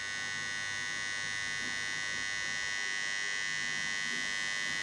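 Transformer soldering gun humming steadily while it heats a brass threaded insert pressed into a 3D-printed plastic part. The hum cuts off suddenly with a click near the end.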